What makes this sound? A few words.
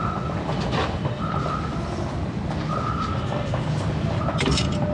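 brake hardware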